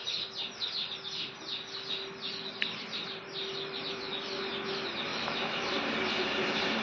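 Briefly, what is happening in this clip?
Birds chirping with rapid, repeated falling calls.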